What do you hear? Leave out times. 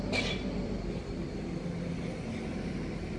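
Steady low mechanical hum and rumble of running machinery.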